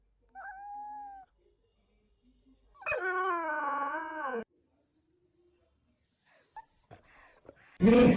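A cat meows once. About two and a half seconds in, a small dog howls for about a second and a half, then gives a series of short, high-pitched whimpers. A loud, rough sound cuts in near the end.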